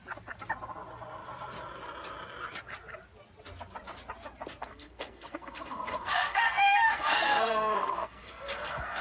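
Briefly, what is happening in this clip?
Gamefowl roosters crowing.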